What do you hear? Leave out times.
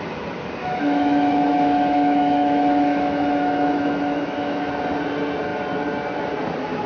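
Local electric train's horn sounding two long steady blasts.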